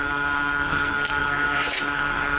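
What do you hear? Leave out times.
Eating sounds of tofu and rice eaten by hand: soft chewing and a few sharp mouth clicks and smacks, over a steady electrical hum of several held tones.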